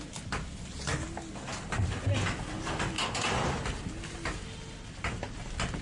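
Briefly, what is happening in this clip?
Goats tearing and munching long green fodder leaves held out by hand, with crisp rustling and crackling of the leaf bundle throughout.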